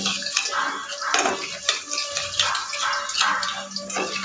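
Metal spoon stirring a watery spice paste in a small steel bowl: irregular sloshing and scraping, with light clinks against the bowl.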